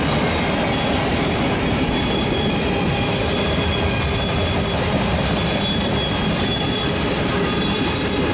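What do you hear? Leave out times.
Freight cars of a long freight train, tank cars and boxcars, rolling past at speed: a steady, loud rumble of steel wheels on rail, with thin high-pitched squealing tones held over it.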